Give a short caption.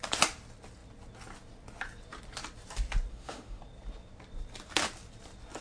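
Foil-wrapped trading card packs being handled and set down into stacks: crinkling foil with irregular sharp taps and clicks, and a few soft low thumps as packs land on the table.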